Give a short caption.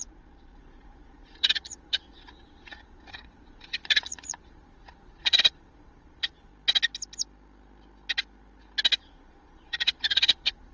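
A blue tit moving about inside a wooden nest box, making short, sharp sounds at irregular intervals, some of them high chirps. A steady low electrical hum runs underneath.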